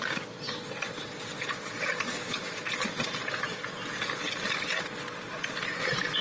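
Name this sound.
paper wrapping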